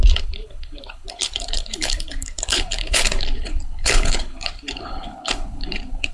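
Foil wrapper of a football trading-card pack crinkling and tearing as it is ripped open by hand: a run of sharp crackles, with two louder tears about three and four seconds in.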